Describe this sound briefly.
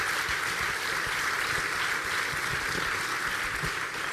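Audience applauding steadily: many hands clapping at once, a dense, even crackle.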